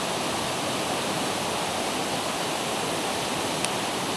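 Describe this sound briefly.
Steady rushing noise of flowing water, even and unbroken, with a few faint brief clicks scattered through it.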